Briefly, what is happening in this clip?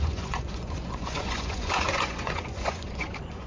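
Thin plastic carrier bag rustling and crinkling as a hand rummages through the things inside it.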